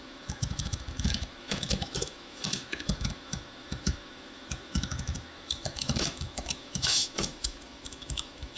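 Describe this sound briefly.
Typing on a membrane computer keyboard.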